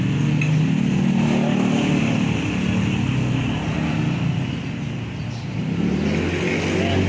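A motor vehicle's engine running, with its level swelling about a second in and again near the end.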